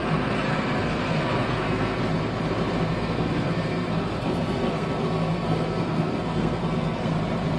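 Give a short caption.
Land Rover Series 109 with a transplanted Defender Td5 turbo diesel running steadily on the move, heard from inside the cab as an even engine drone with road noise.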